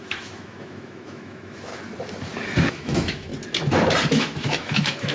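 A golden retriever's claws clicking and scrabbling on a hardwood floor as the dog hurries away, mixed with scuffs and knocks of movement. It is quiet at first, and the clicks begin about two seconds in and grow busier.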